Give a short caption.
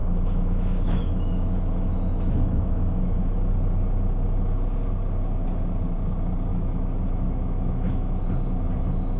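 Güleryüz Cobra GD 272 city bus running steadily at an unchanging engine speed.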